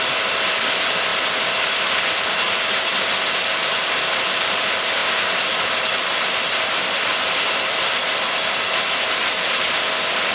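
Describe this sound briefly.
Discharge water from a running Pelton-wheel micro-hydro turbine pouring out beneath its housing and splashing onto rocks, a steady rush of falling water. A faint steady tone runs underneath.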